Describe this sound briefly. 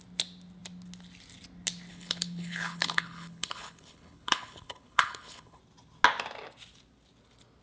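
Clear glitter slime being peeled and pulled out of a plastic tub by hand.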